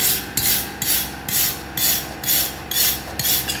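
Hand-held steel wire brush scrubbing back and forth over the weld bead of an oxy-acetylene gas-welded butt-joint plate, a rasping stroke about twice a second. The joint is being cleaned after welding, before its bead and penetration are inspected.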